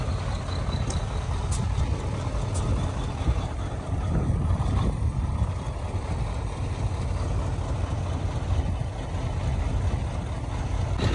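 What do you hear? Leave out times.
Heavy sand-hauling truck's diesel engine running with a steady low rumble.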